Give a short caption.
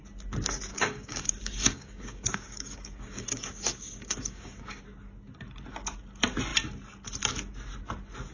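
Masking tape being pulled, torn and pressed onto a clear plastic turntable dust cover: irregular crackling and tearing with scattered sharp ticks.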